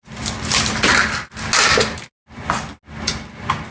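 Cardboard and plastic toy packaging being torn open and handled: short, irregular bursts of rustling and crinkling with brief pauses between them.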